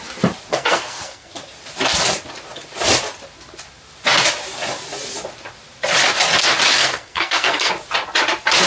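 Rustling of brown packing paper and velvet cushions being handled and pulled out of a cardboard box, coming in irregular fits and starts, busiest from about five and a half seconds in.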